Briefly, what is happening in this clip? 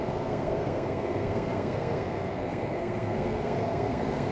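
Farm tractor running steadily while pulling a grain trailer across a field, a constant low rumble heard from inside the cab.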